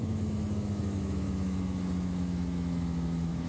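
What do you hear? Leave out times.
BMW R1200 GSA motorcycle's flat-twin boxer engine running under way, its note rising and falling with the throttle.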